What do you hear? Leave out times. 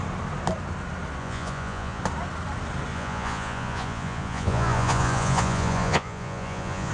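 A large knife chopping and shaving the husk of a young green coconut.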